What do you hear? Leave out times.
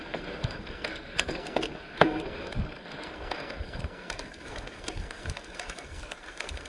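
Mountain bike ridden over a rough dirt trail: tyre and ground noise with frequent short rattles and knocks from the bike, over an uneven low rumble.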